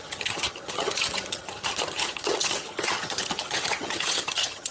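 Plastic packaging crinkling in irregular crackles as a small wrapped accessory is handled and pulled from its cardboard box recess.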